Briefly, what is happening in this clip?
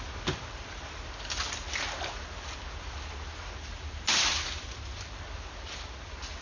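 Dry nipa palm fronds and stalks rustling and snapping as they are pulled and broken by hand.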